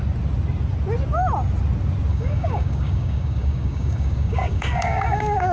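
A woman's high-pitched encouraging calls to a puppy: a few short rising-and-falling calls, then a sharp click about four and a half seconds in and a longer run of praise near the end, over a steady low outdoor rumble.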